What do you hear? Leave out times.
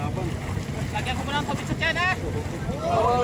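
Wind rumbling on the microphone over small waves washing against shore rocks, with distant voices calling out in the later part.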